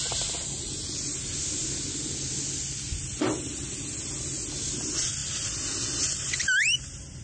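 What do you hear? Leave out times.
Tire-plug reamer being forced into a nail puncture in a trailer tire's rubber.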